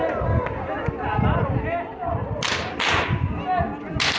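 Rope whips cracking three times: two sharp cracks in quick succession about two and a half seconds in, and a third near the end, over a crowd's chatter.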